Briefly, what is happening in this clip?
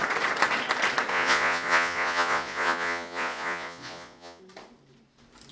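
Concert audience applauding.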